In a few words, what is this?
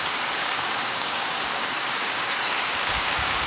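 fountain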